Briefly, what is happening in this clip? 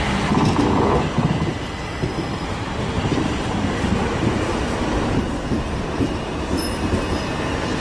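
Southeastern Electrostar electric multiple units running through the station, one pulling into the platform: steel wheels rumbling and clattering over the track, with a thin high wheel squeal, growing louder as the train comes alongside.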